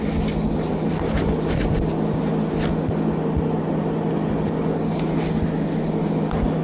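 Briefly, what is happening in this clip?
AC TIG welding arc on aluminium, a steady buzz, with a few sharp clicks.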